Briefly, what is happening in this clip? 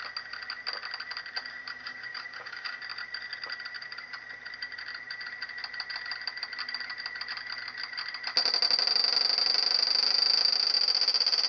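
Tungsten carbide Euler's disc spinning and rolling on a glass mirror: a fast, steady whirring chatter with a high ringing whine.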